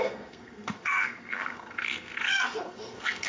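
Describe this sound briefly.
Toddler laughing in about four separate high-pitched bursts, each falling in pitch.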